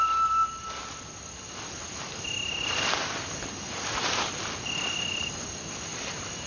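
Night insects calling: a steady, high, pulsing trill, with a second, lower call about half a second long repeating roughly every two and a half seconds. Soft rustling comes in the middle.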